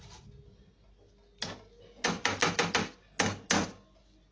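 A flat metal hand grater gives a last short rasp on a garlic clove, then is rapped sharply against the pan about eight times, one knock, a quick run of five, then two more, to shake the grated garlic off.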